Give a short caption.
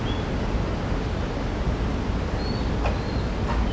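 Steady rushing background noise.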